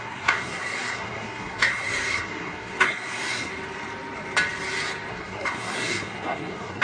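Pellet-making machine running: a steady motor hum, with a click and a gritty hiss about every second and a half.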